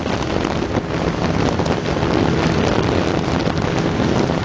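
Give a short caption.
Motorboat engine running steadily as it tows a surfer, its hum half-buried under wind buffeting the microphone and the rush of water.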